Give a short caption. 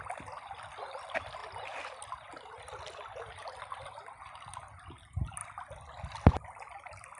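Water trickling and sloshing.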